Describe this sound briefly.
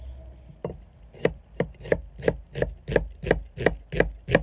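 Chef's knife cutting an onion on a wooden cutting board.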